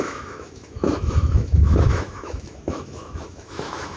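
Footsteps of someone walking along a carpeted corridor, soft thuds about once a second, with a low rumble about a second in lasting roughly a second.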